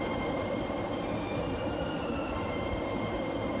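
A steady rumbling, rushing noise with a few thin, steady high whines over it. It cuts in and cuts off abruptly.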